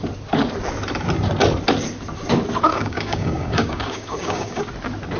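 Wheel-type steel pipe cutter being tightened and worked round a low carbon steel pipe held in a pipe vise: faint, irregular metallic clicks and scrapes.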